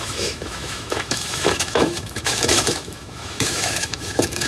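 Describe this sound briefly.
Wood fire in a fire bowl crackling: irregular pops and snaps.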